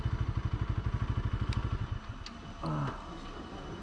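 Motorcycle engine running at low speed with a steady, even pulse; about two seconds in it drops to a quieter, lower running as the bike slows. A brief pitched toot sounds about three seconds in.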